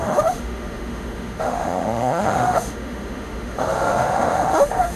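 A Shih Tzu whining and grumbling back at its owner in three drawn-out, wavering moans, each a little over a second long: protesting after being told no to food because it is on a diet.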